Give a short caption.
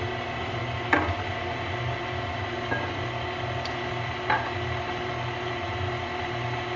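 KitchenAid Classic stand mixer running steadily, its motor humming as the flat beater mixes an egg into cookie dough in a stainless steel bowl, with a few light knocks along the way.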